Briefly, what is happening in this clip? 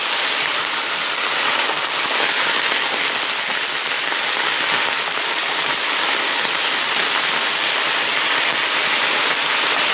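Sliced leeks and garlic sizzling in oil in a nonstick frying pan while being stirred with a wooden spatula.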